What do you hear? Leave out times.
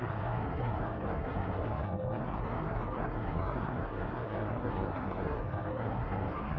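Loud, steady wind noise buffeting a GoPro Hero 10's microphone on a windsurf rig sailing at speed, mixed with the rush of water under the board.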